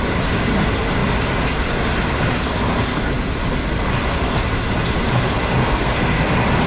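Passenger train running at speed, heard from aboard: a steady rush and rumble of wheels on the rails.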